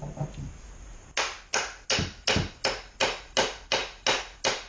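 A mallet striking the butt end of a wooden hatchet handle ten times in a steady run, about three blows a second, driving the hanging Plumb hatchet head up onto the handle to seat it.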